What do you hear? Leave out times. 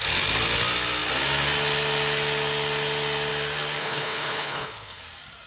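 Electric drill boring holes into the wall for the AC indoor unit's mounting plate, in two runs. The first starts with a short burst, stops briefly.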